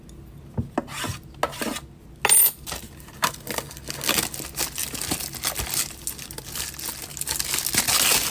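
A shrink-wrapped metal Topps trading-card tin being handled: a few light clicks, one sharp metallic clink about two and a half seconds in, then a run of scratching and crinkling as fingers pick at and peel the plastic wrap.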